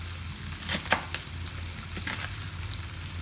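Chef's knife chopping baby bok choy on a wooden cutting board, a handful of sharp, irregularly spaced chops, over the steady sizzle of onions stir-frying in a hot wok.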